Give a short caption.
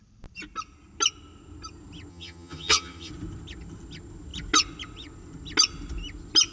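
Peregrine falcon calls.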